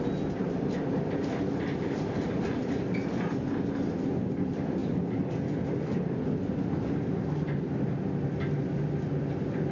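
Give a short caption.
Helsinki city tram running along its street track, heard from on board: a steady motor hum over rolling rail noise, with faint high squeals now and then.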